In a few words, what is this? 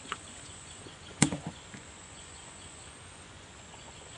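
outdoor ambience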